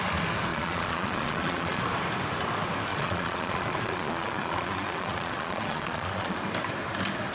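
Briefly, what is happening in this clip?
Model railway freight train running past on the layout track.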